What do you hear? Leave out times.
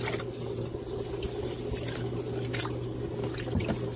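Portable twin-tub washer's drain pump running with a steady hum as rinse water drains and trickles out, with water pouring and splashing off wet clothes and a few light knocks as the clothes are moved between tubs.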